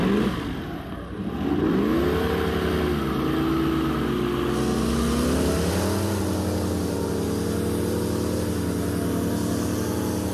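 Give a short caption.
Airboat's 383 big-block Chevy V8 and propeller running loud, the revs swelling and falling several times as the throttle is worked.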